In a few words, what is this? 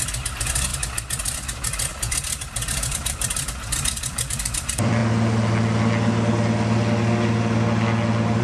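airplane engine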